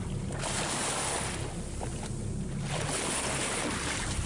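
A boat's engine hums steadily beneath the rush of sea water along the hull and bow wave. The rush swells and fades every second or two.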